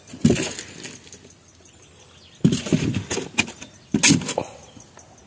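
Close handling noise: three short bursts of rustling and knocking, the last one, about four seconds in, the loudest and sharpest.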